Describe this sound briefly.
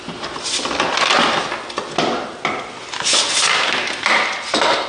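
Metal clinking, scraping and knocking in uneven bursts as a dirt bike's front fork tube is worked up through the triple clamps, with sharp clicks along the way.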